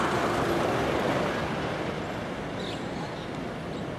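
City road traffic: the noise of vehicles going by on the street, loudest in the first second or two and then easing off.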